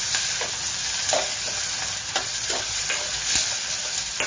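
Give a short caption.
Whole green chillies frying in hot oil in a metal pot, sizzling steadily while a spoon stirs them. Irregular clicks and scrapes of the spoon against the pot come through the sizzle.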